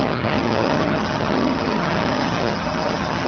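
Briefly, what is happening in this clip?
Race truck's engine running hard under racing load, heard from inside the cab, with road and wind noise underneath.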